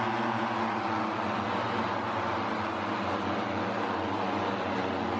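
A pack of Moto3 racing motorcycles, 250 cc single-cylinder four-strokes, passing at race speed. Their engines blend into one loud, steady, continuous note.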